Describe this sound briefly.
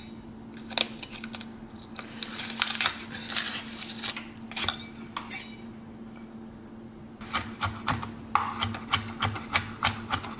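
Chef's knife mincing garlic on a wooden cutting board.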